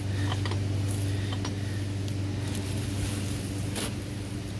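Gloved hands rummaging through loose potting soil in a wheelbarrow while digging for potatoes, with a few soft clicks, over a steady low hum.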